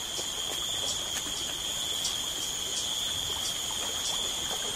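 Steady, high-pitched drone of insects, with faint ticks now and then.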